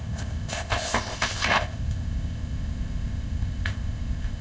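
A paperback picture book's page being turned: a brief rustle and swish of paper about a second in, over a steady low hum.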